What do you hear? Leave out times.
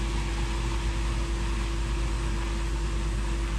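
Steady fizzing hiss of baking soda, citric acid and coarse salt reacting and dissolving in hot water in a small metal pot, with a steady low hum underneath.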